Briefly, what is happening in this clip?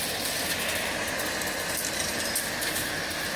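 Kärcher industrial vacuum running steadily with a whining motor while its wide floor nozzle sucks up stones and construction debris, the grit rattling and clicking as it is drawn through the metal wand and hose.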